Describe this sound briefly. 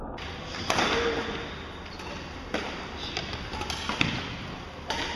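Badminton rackets striking a shuttlecock in a doubles rally.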